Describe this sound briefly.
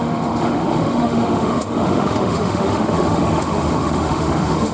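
KAI CC201 diesel-electric locomotive approaching on the track, its engine growing steadily louder.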